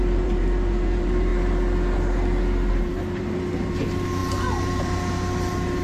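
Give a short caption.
Fishing boat's engine running steadily with a loud, even drone.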